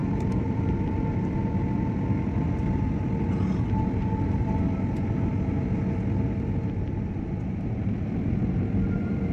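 Steady cabin noise of an Airbus A320-family jet airliner on its descent: a constant low rumble of engines and rushing air, with a few faint steady tones above it.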